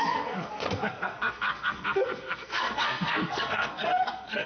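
A man laughing in many short, quick bursts.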